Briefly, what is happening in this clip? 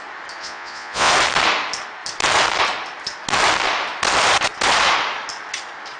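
Smith & Wesson M&P Shield pistol fired one shot at a time, about ten shots with uneven gaps between them. Each report echoes in the enclosed indoor range.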